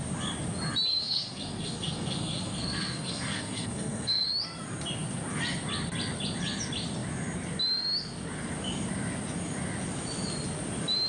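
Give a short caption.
Oriental magpie-robin calling.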